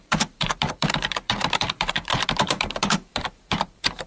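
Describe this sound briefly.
Computer keyboard typing in fast runs of keystrokes with short pauses.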